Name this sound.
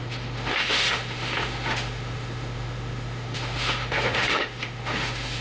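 paper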